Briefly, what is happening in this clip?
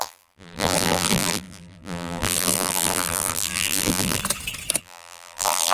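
Car tyre crushing brittle objects: a string of separate crunching and cracking bursts.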